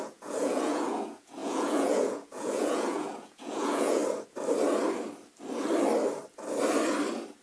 recording made while making drawing number 16 pen on paper